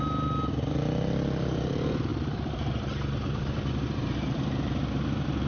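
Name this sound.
backup alarm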